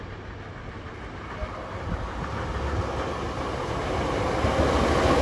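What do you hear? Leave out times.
A Hankyu 3300-series electric train passing through the station without stopping.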